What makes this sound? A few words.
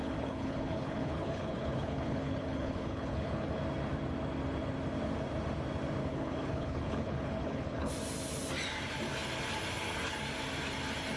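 boring mill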